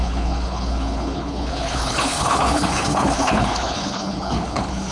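Doosan DX140W wheeled excavator's diesel engine running steadily under load as the machine swings and dumps a bucket of soil into a tractor trolley. A clatter of dirt and stones landing in the trolley bed comes from about two to three and a half seconds in, with a few more knocks a second later.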